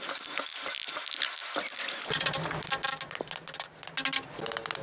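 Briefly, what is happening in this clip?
Steel trowel tapping and scraping on freshly laid clay bricks and mortar.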